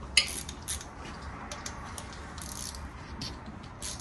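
Light metallic clinks and taps of hand tools on metal parts of an engine being worked on, scattered irregularly, the sharpest about half a second in.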